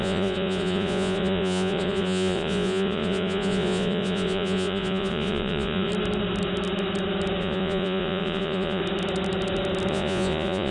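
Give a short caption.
Quadcopter's electric motors and propellers buzzing in flight, heard close up. It is a steady multi-tone drone over rushing air noise, and the pitch drifts slightly as the throttle changes.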